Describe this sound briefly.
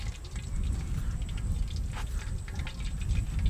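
A low, steady rumble with faint handling ticks while drumsticks are dipped in egg and pressed into breadcrumbs.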